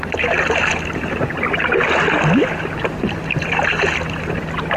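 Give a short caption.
Paddle strokes in calm lake water from a Gumotex Baraka inflatable canoe.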